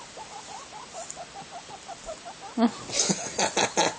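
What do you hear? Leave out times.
Two small pets playing close to the phone.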